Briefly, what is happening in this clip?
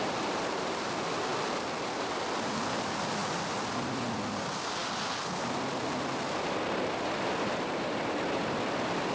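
Steady, loud rush of wind over the camera's microphone during a parachute jump, an even roar with nothing else standing out.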